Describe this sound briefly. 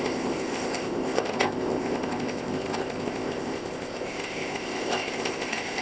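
Steady rumble and hiss of riding a bicycle along a city street.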